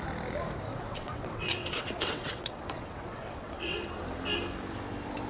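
Eating at a restaurant table: chopsticks and a metal bowl clicking and knocking several times in the middle, then two short ringing clinks of dishware near the end, over a steady room hum.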